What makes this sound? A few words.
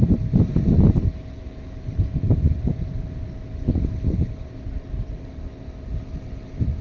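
wind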